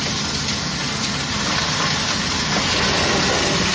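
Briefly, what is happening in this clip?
Charcoal hammer crusher running steadily, its electric motor humming under the clatter of hammers breaking up charcoal lumps, with a few brief louder surges of crushing noise.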